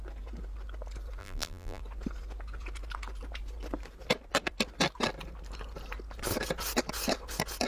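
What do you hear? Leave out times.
Close-miked eating sounds.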